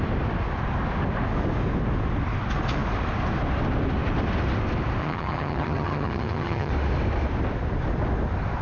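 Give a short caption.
Loud steady rush of wind and road noise on a handlebar-mounted camera, from a road bicycle at about 46–47 km/h with car traffic alongside.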